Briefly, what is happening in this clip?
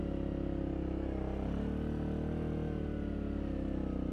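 Yamaha 686 cc single-cylinder ATV engine running at trail speed, its pitch rising and falling gently with the throttle.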